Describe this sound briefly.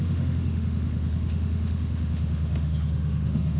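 Rock crawler truck's engine revving up and down under repeated blips of throttle as it crawls over boulders.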